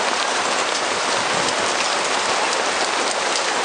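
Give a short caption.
Hail and rain falling on asphalt, wooden tables and stall canopies: a steady, dense hiss of countless small impacts.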